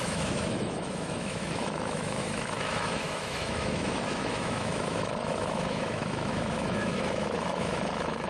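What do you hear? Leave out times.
Two Airbus H145 twin-turbine helicopters running, one lifting off and hovering.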